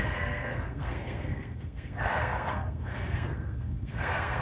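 A woman's faint, hard breathing, three breathy exhales about two seconds apart, from the exertion of dumbbell goblet squats.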